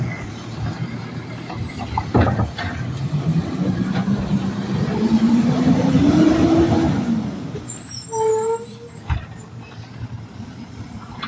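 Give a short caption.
Automated side-loader garbage truck emptying roll carts.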